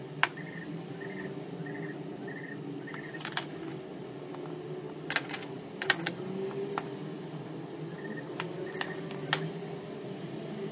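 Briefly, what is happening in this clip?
Scattered sharp clicks and taps of small metal craft tools, a metal rod and tweezers, being handled against a shoe piece and the wooden worktable. Under them runs a steady low drone.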